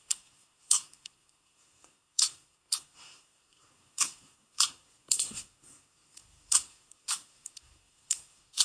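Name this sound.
slime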